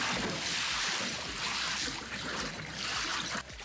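Wind buffeting the microphone over water rushing and splashing along the hull of a fishing kayak under power through choppy waves: a loud, steady rush with a low rumble beneath.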